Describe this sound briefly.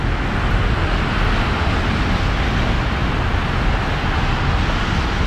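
Car driving on wet roads in the rain: a steady rumble of the engine and road with a constant hiss of tyres on water.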